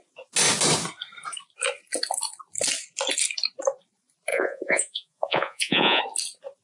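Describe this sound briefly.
Close-miked sounds of a person chewing and biting food.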